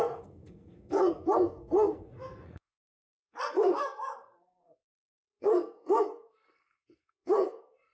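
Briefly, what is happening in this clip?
A dog barking again and again: short single barks and quick pairs or triplets.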